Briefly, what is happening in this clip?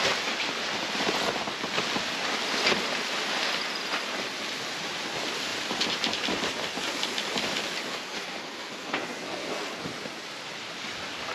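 Wind and sea water rushing around a Swan 57 sailing yacht under way, with wind buffeting the microphone.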